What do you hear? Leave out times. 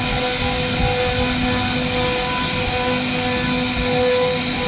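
CNC router spindle running with a steady high whine while its small carving bit mills a relief into a wooden panel.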